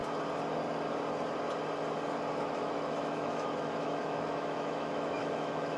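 Tractor diesel engine running steadily under load while a Kobashi rotary tiller behind it turns through the soil, a steady mechanical drone with the rattle of the tilling rotor.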